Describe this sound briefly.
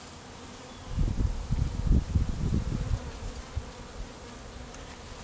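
Honey bees buzzing over an open hive as a steady hum.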